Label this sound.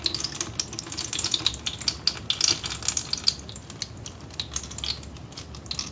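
pouring water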